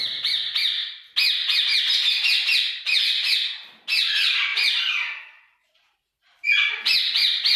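Parakeets screeching: rapid runs of harsh, high calls at about five a second, in four bouts with short pauses between them.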